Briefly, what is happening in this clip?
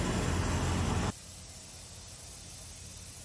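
DeVilbiss paint spray gun with a 1.4 tip hissing as compressed air atomises single-stage paint.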